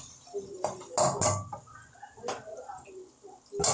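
A cooking utensil knocking and scraping against an aluminium wok while stirring chicken pieces in curry powder: a handful of sharp, separate knocks, the loudest near the start, about a second in and near the end.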